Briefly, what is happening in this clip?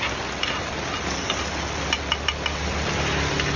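A metal scoop clicking and scraping against a metal multi-well cake pan as small coconut cakes are lifted and turned, in scattered sharp clicks, over the steady rumble of passing road traffic.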